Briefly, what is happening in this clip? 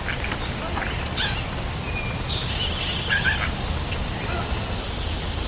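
Outdoor morning ambience.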